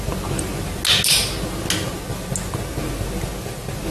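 Two sharp clicks about a second in, then a couple of faint ticks: pieces of crab claw shell being handled.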